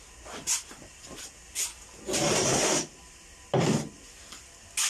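Sliding head of a homemade rail-mounted panel saw being pushed along its steel rail by hand: a rub lasting most of a second about two seconds in, then a sharp knock, with a few lighter clicks around them.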